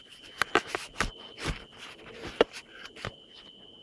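A string of irregular knocks and rubs from handling, with the loudest knock about two and a half seconds in, over a steady high insect trill.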